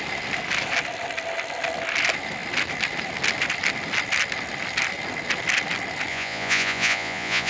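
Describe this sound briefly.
Riding noise picked up by a bicycle-mounted Cycliq camera on the move: a steady rush of wind and road vibration with a constant high whine, peppered with rapid small rattling clicks as the bike goes over the road surface.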